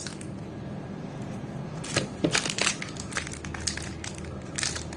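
Thin plastic wrapper of a modelling-clay stick crinkling as it is handled and unwrapped, in irregular short crackles that grow busier about two seconds in and again near the end.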